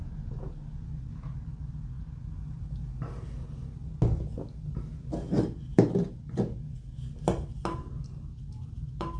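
About ten light knocks and clicks of things being set down and handled on a tabletop, bunched in the second half. A couple of them near the end ring briefly, like glass. A steady low hum runs underneath.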